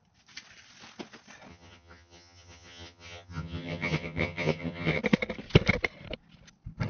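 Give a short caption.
A metal plant stand with cast-aluminium spacers being handled on a concrete floor. Scattered clicks and knocks.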